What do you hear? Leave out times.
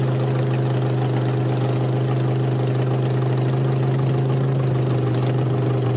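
Mega truck engine running steadily at low speed.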